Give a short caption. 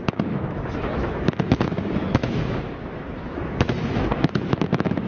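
Fireworks display: aerial shells bursting in quick succession.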